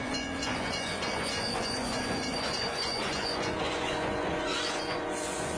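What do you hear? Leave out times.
A train running with a steady rumble.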